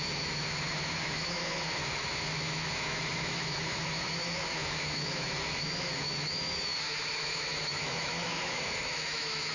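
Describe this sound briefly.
Syma X5C quadcopter's four small brushed motors and propellers whining steadily in flight, loud and close as picked up by its own onboard camera; the high pitch wavers slightly up and down.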